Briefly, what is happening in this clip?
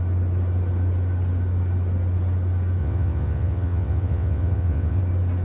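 Cybex treadmill running, a steady low hum from its motor and belt.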